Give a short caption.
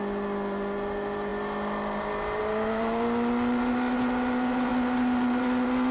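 Kawasaki Z1000's inline-four engine running hard at high revs on track, its pitch rising and falling smoothly with the throttle through the corners, with wind rush underneath.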